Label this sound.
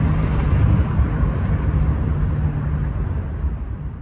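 vehicle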